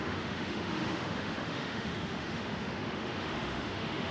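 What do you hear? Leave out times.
Steady city street ambience: road traffic running past continuously, with faint chatter in the background.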